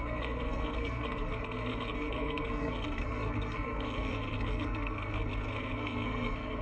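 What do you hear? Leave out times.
Engine of a 4x4 vehicle running steadily as it drives slowly along a rough dirt track.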